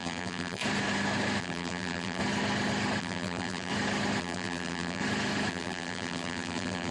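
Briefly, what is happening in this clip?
Small excavator's engine idling steadily with a low hum.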